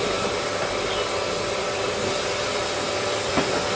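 Steady hissing background noise with a faint steady hum, and a single light click about three and a half seconds in.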